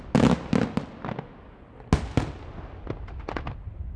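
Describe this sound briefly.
Aerial firework shells bursting one after another, with sharp bangs at irregular intervals over a steady crackling hiss.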